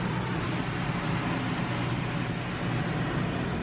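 Wesumat car wash's contouring top blower running, a steady, loud rush of air with a low hum, blasting rinse water off the car and heard from inside the cabin.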